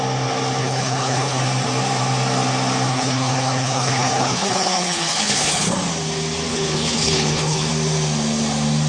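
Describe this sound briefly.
Ferrari turbo V6 engine of a 2014 Sauber Formula One car running at a steady pit-lane speed.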